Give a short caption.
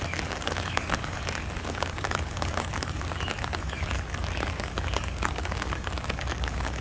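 Steady rain falling, with many sharp separate drops tapping on an umbrella overhead.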